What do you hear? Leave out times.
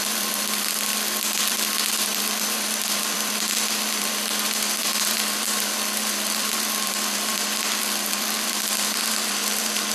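MIG welding arc on 0.035 wire, run uphill on a vertical steel joint.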